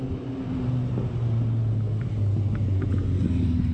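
A vehicle engine running steadily with a low drone and road noise while moving along a street; the drone eases slightly lower in pitch in the second half.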